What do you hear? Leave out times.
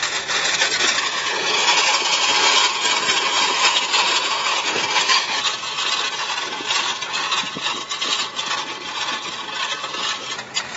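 Spring-wire tines of a hand-pulled Two Bad Cats tine weeder scratching and rattling through loose soil, a dense fine crackle of many small clicks.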